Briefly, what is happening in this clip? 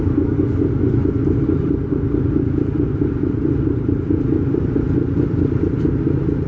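The MV Surovi-9 river launch's two six-cylinder Daihatsu marine diesel engines running under way, a loud, steady, rhythmic diesel drone.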